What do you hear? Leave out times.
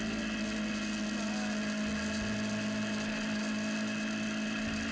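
KTM Duke 200's single-cylinder engine running at steady cruising revs, its pitch drifting gently up and down through the bends. Wind buffets the microphone with a low rumble.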